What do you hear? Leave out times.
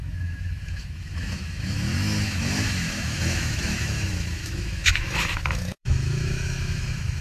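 Off-road quad bike engines running and revving as the machines climb a muddy bank, over a steady low rumble.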